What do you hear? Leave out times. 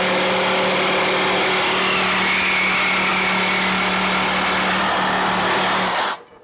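Makita DJR187 18 V brushless cordless reciprocating saw cutting through a 2 mm-wall steel rectangular tube with a metal-cutting blade: a steady motor hum with a rasping grind of blade on steel.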